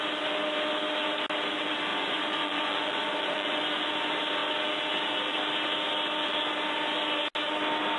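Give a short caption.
Two spindle shapers with power feeders running together, a steady loud machine drone with several steady hum tones.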